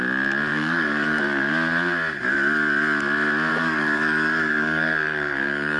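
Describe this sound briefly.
Suzuki RM-Z250 four-stroke dirt bike engine being ridden hard, its pitch rising and falling with the throttle.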